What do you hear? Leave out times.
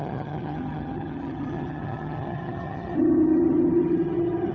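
Electric train's traction motors whining as it pulls away from a station and picks up speed, heard from inside the carriage over the rumble of the wheels.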